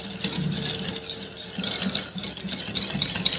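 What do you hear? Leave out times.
A wire whisk beating a thin milk-and-oil mixture in a glass bowl: fast, continuous rattling and clicking of the wires against the glass, with a faint slosh of liquid.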